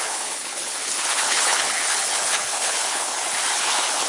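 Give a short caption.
Skis sliding and scraping over packed snow.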